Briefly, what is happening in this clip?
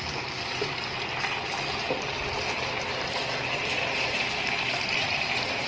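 Marinated chicken pieces sizzling in oil in a ridged grill pan: a steady frying hiss with a few faint pops.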